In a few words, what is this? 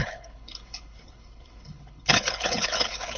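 packaging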